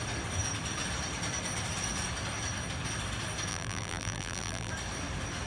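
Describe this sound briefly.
Steel roller coaster train running on its track, a steady loud noise with a faint high-pitched whine.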